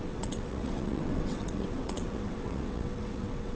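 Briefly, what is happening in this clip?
Computer mouse clicks.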